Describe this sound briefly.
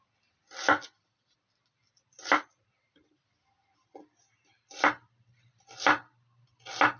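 Chef's knife cutting a red onion down onto a wooden cutting board.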